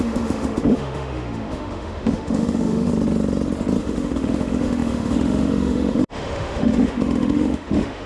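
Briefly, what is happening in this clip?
Enduro motorcycle engine heard from the rider's own bike while riding off-road. It runs at lower revs with many knocks and clatters over rough ground early on.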